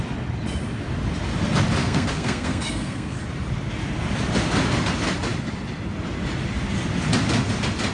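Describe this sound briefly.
Double-stack container train's well cars rolling past at close range: a steady rumble of steel wheels on rail.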